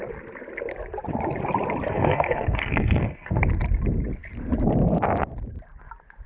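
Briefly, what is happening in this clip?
Water heard through a camera held under the surface of a swimming pool.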